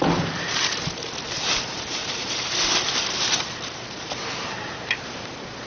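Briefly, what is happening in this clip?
Clear plastic packaging crinkling and rustling as a can opener is handled and slid out of its wrapping.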